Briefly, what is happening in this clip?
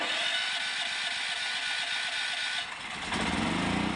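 Westinghouse WH10000DF portable generator started with its electric start.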